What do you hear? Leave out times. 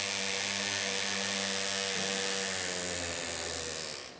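Andu pneumatic engraver buzzing as its graver cuts into a metal engine cover: a steady, high-rate hammering hum with air hiss.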